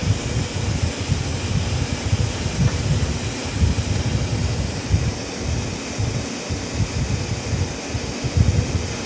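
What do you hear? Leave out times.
Glassworking torch flame running with a steady low rush and hiss.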